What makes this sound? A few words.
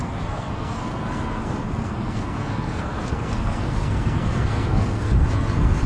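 car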